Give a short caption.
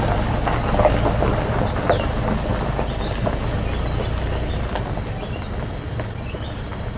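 Outdoor rural ambience.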